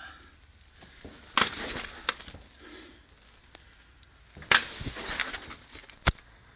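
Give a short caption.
Handheld camera handling noise.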